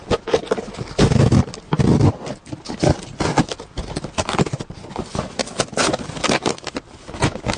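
Corrugated cardboard mailer box being opened by hand: the lid's flaps and tabs scraped and pulled free, with quick rustling, scraping and clicking. Two heavier bumps come about one and one and a half seconds in.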